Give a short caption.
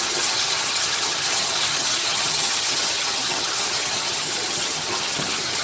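Spice-coated chicken pieces frying in oil in a metal kadhai: a steady sizzle.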